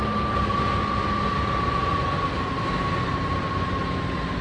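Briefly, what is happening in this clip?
Inside the cabin of a Piper Seneca twin-engine plane: the engines drone steadily on final approach, with a high whine that dies away.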